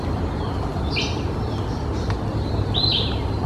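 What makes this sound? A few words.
bird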